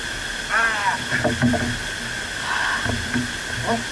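Knocks and thuds on the hull of a small fishing boat while a big fish is played on a bent rod, a cluster of them a little after a second in and one more near the end. A short strained vocal sound from the angler comes about a second in, over a steady high hum.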